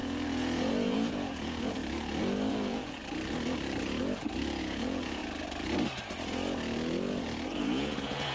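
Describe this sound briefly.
Husqvarna TE300i two-stroke enduro motorcycle engine being ridden off-road, revving up and down with the throttle.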